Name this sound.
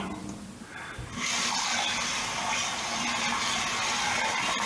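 water tap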